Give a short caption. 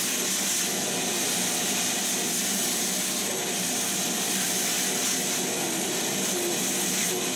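Vacuum cleaner with a crevice nozzle sucking sawdust and wood chips out of a freshly CNC-milled wooden pocket.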